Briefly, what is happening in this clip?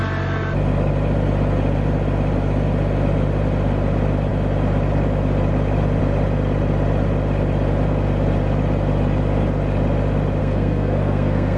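Kubota compact tractor's three-cylinder diesel engine running steadily at idle.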